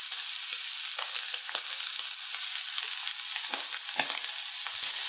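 Sea scallops searing in hot olive oil in a cast iron skillet: a steady sizzle with a few scattered pops and crackles.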